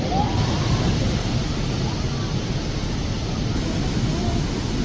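Steady rushing noise of heavy monsoon water, rain or a swollen stream, with faint voices in the background.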